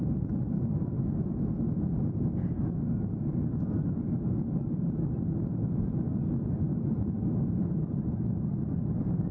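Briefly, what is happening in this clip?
Boeing 737-800 takeoff roll heard from inside the passenger cabin.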